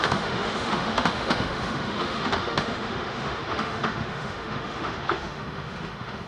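Heritage steam-hauled passenger train's carriages rolling away along narrow-gauge track, their wheels clicking over the rail joints. The sound slowly fades, then cuts off near the end.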